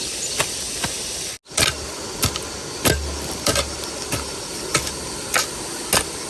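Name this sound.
knocking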